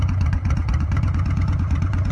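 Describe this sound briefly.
2008 Harley-Davidson Heritage Softail Deluxe's Twin Cam 96 V-twin being started.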